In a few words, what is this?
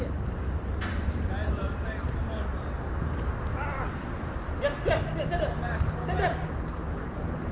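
soccer game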